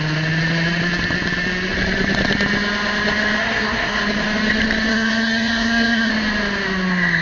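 Small single-cylinder two-stroke kart engine heard from on board, revving up steadily through the gears-less climb of a straight as the kart accelerates, then its pitch drops about six and a half seconds in as the driver lifts off the throttle for the next corner.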